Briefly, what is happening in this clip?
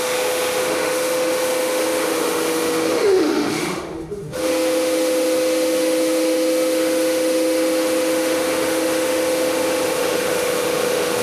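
Bosch electric pressure washer running: a steady motor hum under the hiss of the water jet spraying a split air conditioner's indoor coil.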